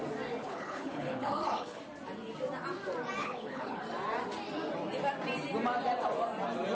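Several people talking at once: overlapping chatter of voices, with no clear single speaker.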